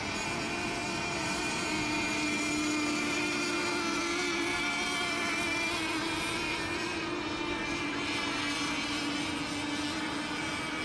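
Engines of racing radio-controlled boats running at high revs, a continuous buzz whose pitch wavers slightly as the boats run the course.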